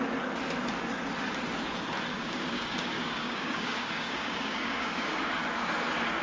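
Model railway train running on the layout, a steam-outline locomotive hauling loaded coal wagons: a steady running noise from the motor and wheels on the track.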